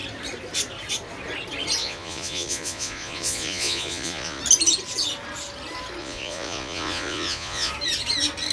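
Caged birds chirping and calling: many quick, high chirps and short whistles throughout, with a louder squawk about four and a half seconds in.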